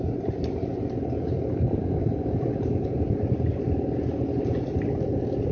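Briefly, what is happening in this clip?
Steady low rumble of a running engine, with a few faint clicks from a cast net being handled.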